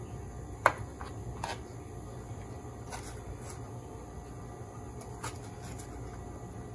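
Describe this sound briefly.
Knife slicing a tomato into wedges on a cutting board.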